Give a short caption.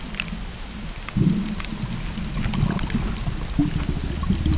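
Muffled underwater water noise through a waterproof camera housing: a low rumble that swells and eases in surges.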